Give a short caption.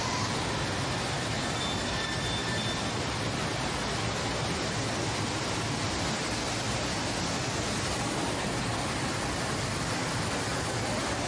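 Loud, steady rush of water from an indoor sheet-wave surf simulator as it pours up the slope under a bodyboarder.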